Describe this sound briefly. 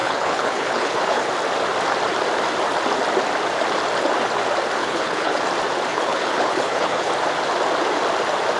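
Small woodland brook's water flowing with a steady rushing sound.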